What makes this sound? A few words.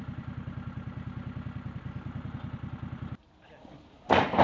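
sawmill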